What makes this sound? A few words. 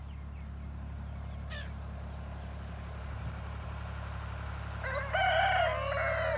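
rooster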